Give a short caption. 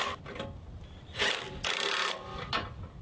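Cordless impact wrench run in several short bursts, whining and hammering as it tightens the bolts holding a steel winch tray to the truck frame.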